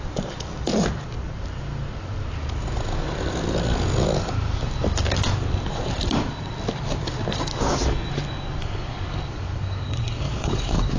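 A cardboard box being opened with a kitchen knife: the knife scrapes along the packing tape and the flaps rustle as they are pulled apart, with a few sharp knocks and clicks, the loudest about five and a half seconds in.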